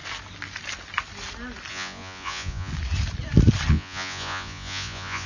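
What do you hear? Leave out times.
Footsteps on gravel, an irregular run of small crunches and clicks throughout, over a faint low steady hum.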